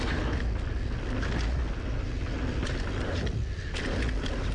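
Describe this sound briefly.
Mountain bike ridden fast down a dirt jump trail: heavy wind buffeting on the microphone, with tyres rolling over dirt and many small knocks and rattles from the bike over bumps and landings.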